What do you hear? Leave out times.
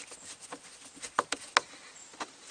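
Irregular small clicks, scrapes and rustling of hands working plastic engine-bay parts: a mass airflow sensor being pushed back into its plastic air intake duct and its connector refitted.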